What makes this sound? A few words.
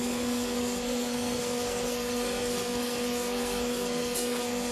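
metal-forming machine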